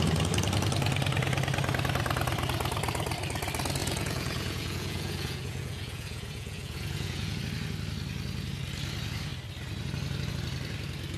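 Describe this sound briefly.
2007 Harley-Davidson Dyna Street Bob's V-twin through Vance & Hines Short Shots exhaust, ridden around at low speed.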